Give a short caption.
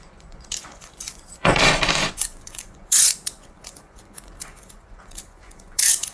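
Steel chained handcuffs being handled and worked with a key: scattered small metallic clicks and clinks.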